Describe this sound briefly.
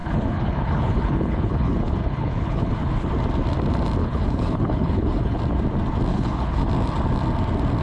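Steady wind rush buffeting a GoPro's microphone on a road bike ridden at race speed, with rolling road and tyre noise underneath.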